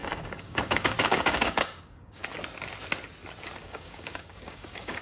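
Plastic bag of shredded cheese crinkling as it is opened and squeezed, loudest for about a second near the start, then quieter rustling as the cheese pieces are tipped out onto a plate.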